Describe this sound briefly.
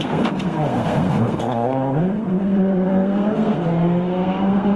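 Ford Focus RS WRC's turbocharged four-cylinder engine driven hard at racing speed, its note climbing again and again and dropping back with each gear change and lift for a corner.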